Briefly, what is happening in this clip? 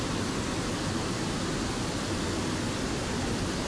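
Mountain stream water rushing loudly and steadily close by, an even hiss with no breaks.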